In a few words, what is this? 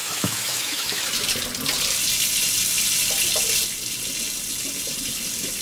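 water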